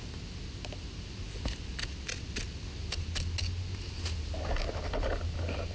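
Wooden digging stick stabbing and scraping into stony soil around a wild parsnip tuber, with a scatter of sharp clicks and knocks, then a burst of crumbling, scratching earth about five seconds in as loosened soil is worked aside.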